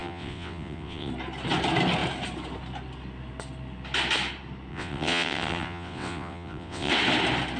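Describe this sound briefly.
Hyundai hydraulic excavator's diesel engine running steadily under load while its bucket breaks down a masonry wall.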